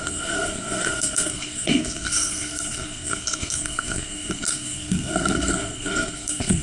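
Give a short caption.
Sticks of white school chalk snapping and crunching under a rolling pin, in faint irregular sharp cracks, with a low rumble of the pin rolling over the board between them.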